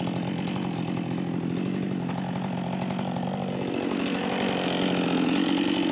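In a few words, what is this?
chainsaw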